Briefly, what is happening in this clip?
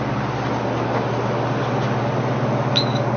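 Steady low mechanical hum.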